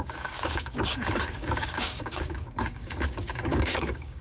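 Hydraulic floor jack being pumped, lifting a car: a run of irregular metallic clanks and clicks, with the loudest knock near the end.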